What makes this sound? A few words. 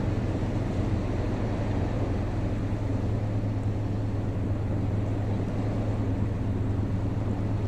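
vehicle engine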